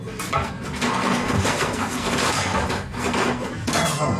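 Metal cutlery and kitchen utensils clattering and clinking as a kitchen drawer is rummaged through, in an irregular run of rattles.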